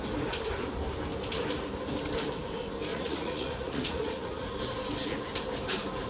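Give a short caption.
Keisei 3700-series electric train running at speed through a curve, heard from inside the driver's cab: a steady rumble of wheels on rail with a steady hum, broken by irregular sharp clicks.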